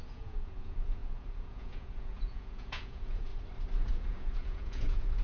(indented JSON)
{
  "title": "berlin, in the bus, approaching hbf exit",
  "date": "2009-05-25 10:24:00",
  "description": "soundmap d: social ambiences/ listen to the people - in & outdoor nearfield recordings",
  "latitude": "52.53",
  "longitude": "13.37",
  "altitude": "29",
  "timezone": "Europe/Berlin"
}